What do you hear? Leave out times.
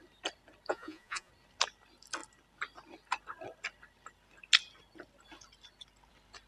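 Close-miked chewing with wet lip smacks and mouth clicks, coming irregularly, as a person eats rice and raw vegetables by hand.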